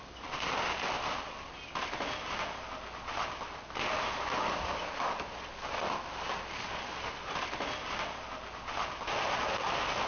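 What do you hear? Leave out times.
Tissue paper rustling and crinkling as a cat paws, bites and burrows into a torn-out toilet-tissue roll, in irregular bursts with several sharp crackles.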